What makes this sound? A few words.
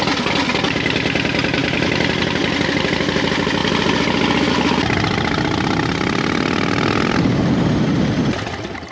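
motorcycle engine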